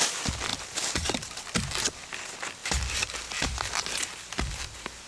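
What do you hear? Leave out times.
A small hand hoe chopping into dry soil to dig out bamboo shoots.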